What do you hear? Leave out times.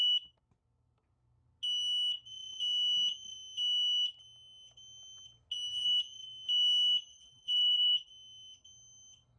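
XSENSE photoelectric smoke alarm sounding in response to smoke: loud, high-pitched beeps in the standard pattern of three beeps and a pause.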